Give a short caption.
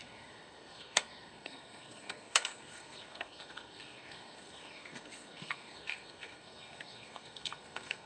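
Scattered sharp clicks and knocks as a car's plastic air filter housing is unclipped and its lid lifted off to expose the pleated filter. Birds chirp faintly in the background.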